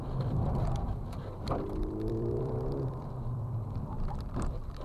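Car engine and tyre noise heard from inside the cabin during a fast run through a cone course: the engine rises in pitch as the car accelerates out of a turn, over steady road rumble. Two sharp knocks, about one and a half and about four and a half seconds in.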